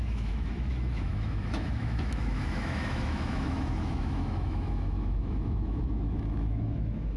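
Car engine and tyre noise heard from inside the cabin as the car rolls along slowly: a steady low rumble with a hiss of road noise. The sound cuts out sharply for a moment near the end.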